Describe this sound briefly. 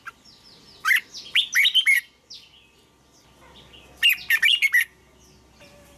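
Red-whiskered bulbul singing.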